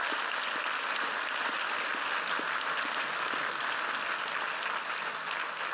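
Large crowd applauding: a dense, steady patter of many hands clapping.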